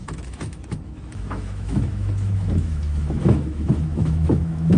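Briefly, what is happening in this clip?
Carpet pieces being handled and fitted into a car's floor.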